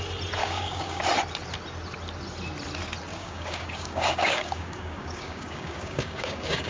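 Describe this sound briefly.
Knife scoring a whole raw chicken over an aluminium plate, with a few scattered clicks and knocks from the blade and the plate, over a low steady hum.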